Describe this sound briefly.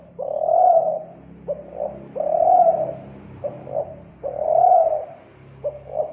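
Spotted dove cooing over and over: a few short notes run into a longer, louder coo.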